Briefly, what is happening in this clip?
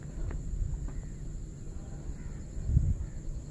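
Wind rumbling on a phone microphone and dull thumps of footsteps.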